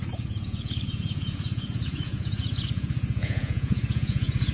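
Small engine running with a fast, even putter that grows slightly louder toward the end. Insects chirp over it in the high range.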